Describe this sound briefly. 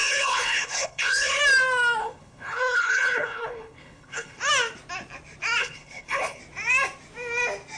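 A toddler crying hard.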